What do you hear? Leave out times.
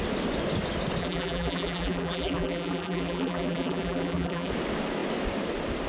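River water running steadily over stones in shallow riffles.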